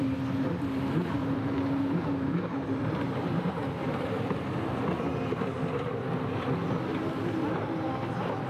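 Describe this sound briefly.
Racing stand-up jet ski engines running hard, the pitch wavering up and down as the skis throttle through the course.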